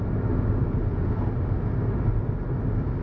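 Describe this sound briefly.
Steady low rumble of tyre and engine noise heard inside a car's cabin while it cruises along a highway.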